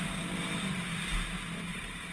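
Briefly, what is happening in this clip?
A 2004 Honda CRF250R's four-stroke single-cylinder engine revving up and down as the dirt bike is ridden hard around a motocross track, its pitch climbing and dropping again and again with throttle and gear changes.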